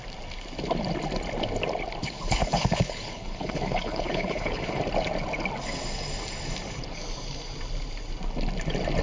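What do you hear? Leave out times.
Scuba regulator breathing underwater.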